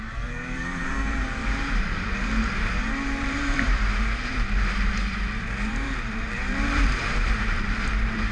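Arctic Cat M8000 snowmobile's two-stroke 800 cc twin running under way, its pitch rising and falling several times as the throttle is worked, over a steady rush of wind noise.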